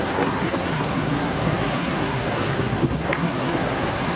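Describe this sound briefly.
Severe thunderstorm winds driving heavy rain: a loud, steady roar of wind and rain with no letup.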